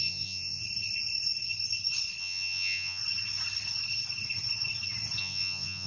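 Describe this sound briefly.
Steady, high-pitched insect drone, held on a few unchanging tones.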